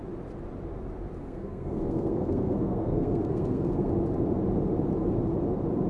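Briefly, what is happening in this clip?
Steady tyre and road noise of a Lexus RX 450h cruising on an expressway, heard inside the cabin.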